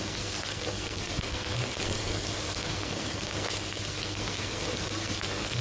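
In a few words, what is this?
static noise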